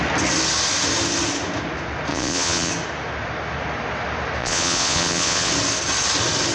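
Loud, steady machinery noise with a hiss that cuts in and out several times over a low hum.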